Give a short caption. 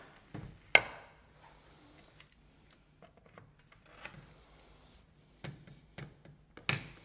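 Clicks and knocks of white blind-frame parts as the corners of the bottom rail are slid and pushed onto the side rails, with light rubbing between.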